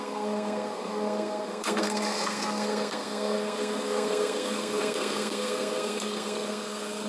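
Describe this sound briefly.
HP LaserJet M1005 MFP laser printer running a test page.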